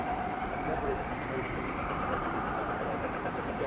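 A4 steam locomotive and a GWR Class 800 train standing at signals: a steady hum and hiss from the halted trains, with faint voices.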